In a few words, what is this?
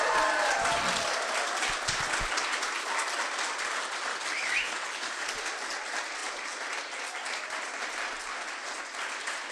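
applause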